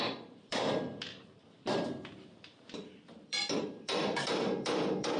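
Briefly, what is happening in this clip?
Steel hammer striking the hub of a Swaraj 8100 combine harvester's belt pulley, metal on metal, to knock the pulley off its shaft.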